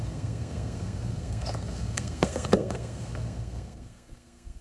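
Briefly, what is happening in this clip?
Steady low electrical hum on the old videotape soundtrack.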